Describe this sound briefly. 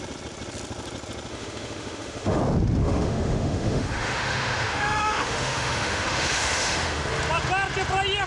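Enduro motorcycle engine running as the bike is ridden along a rough forest track, revving up and down.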